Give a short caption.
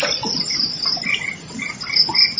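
Swamp ambience.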